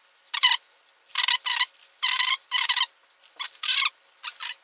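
Steel head bolts clinking against each other and against the engine's cylinder head as they are handled and set into their holes: a string of short, bright metallic clinks and rattles.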